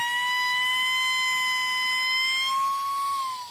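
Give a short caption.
Electric power tool motor running with a high, steady whine that dips and shifts slightly in pitch.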